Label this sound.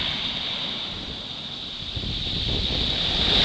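ocean waves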